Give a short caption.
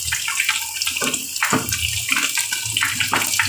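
Battered chicken pieces deep-frying in hot oil in a pan.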